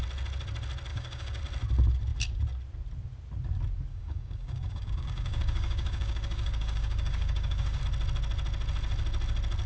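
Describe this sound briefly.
Home embroidery machine running a cutwork pass with a cutwork needle: a steady mechanical hum with the needle working through the fabric.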